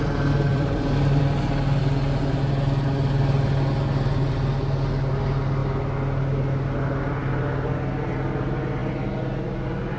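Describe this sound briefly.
Helicopter flying overhead.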